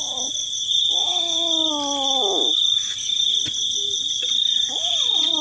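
Ginger kitten yowling with a snake held in its mouth: a short call at the start, then two long drawn-out yowls of about two seconds, each dropping in pitch at the end. Crickets chirr steadily and high behind.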